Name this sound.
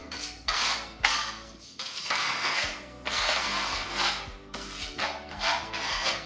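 putty spreader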